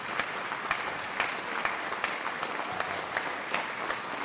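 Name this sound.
applause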